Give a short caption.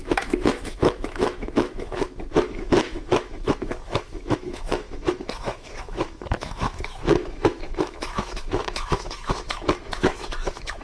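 Close-miked biting and chewing of frozen ice chunks mixed with passion fruit: a dense, rapid run of crackling crunches.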